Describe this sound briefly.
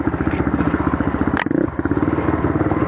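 Honda CR two-stroke dirt bike engine running and revving up and down under the rider, with a few sharp knocks along the way.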